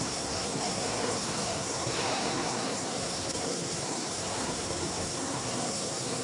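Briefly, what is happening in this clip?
Steady whooshing machine noise with a steady hum from a CNC router's machinery running during its automatic tool-length measurement at the tool setter, with a few faint soft knocks.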